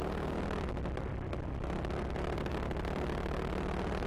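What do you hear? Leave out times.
Yamaha Mio Sporty scooter's single-cylinder four-stroke engine, stock but fitted with a 28 mm Keihin carburettor, running loud while riding. Its pitch wavers and rises and falls with the throttle.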